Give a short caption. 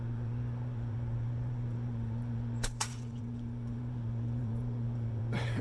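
Slingshot shots with quarter-inch steel balls.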